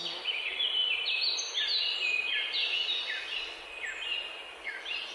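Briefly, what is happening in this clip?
Many small birds chirping and twittering continuously in overlapping short calls, over a faint steady hum.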